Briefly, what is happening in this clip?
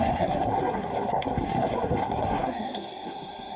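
Scuba regulator exhaust bubbles heard underwater through a camera housing.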